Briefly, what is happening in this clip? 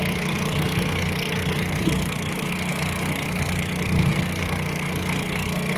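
Garden pulling tractor's small engine idling steadily while hooked to the pulling sled, waiting to start its pull.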